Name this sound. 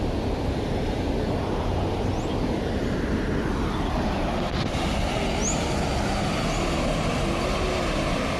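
ambient noise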